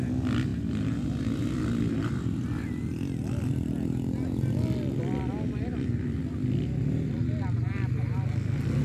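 Dirt bike engine running steadily close by, its pitch hardly changing, with voices faintly in the background.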